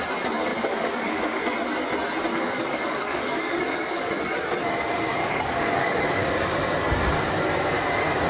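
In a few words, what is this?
vacuum cleaner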